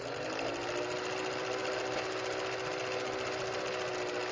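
Old film projector running: a rapid, steady mechanical clatter with a motor hum that rises in pitch over the first second as it comes up to speed, then holds steady. A sharp click comes near the end.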